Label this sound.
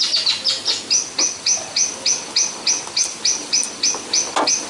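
chirping animal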